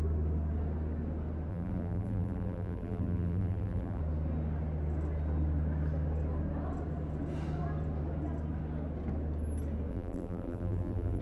Rue Prte Reine, Chambéry, France - Place St Léger
Place St Léger au pied de la fontaine non activée, beaucoup de monde sur les terrasses de bars avec le beau temps.